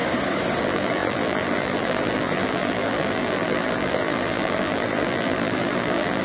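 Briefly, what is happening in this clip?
Mountain stream rushing over boulders and spilling down a low rocky cascade: a steady, even rush of water.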